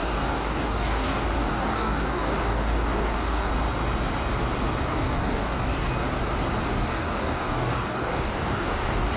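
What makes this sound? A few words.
ambient noise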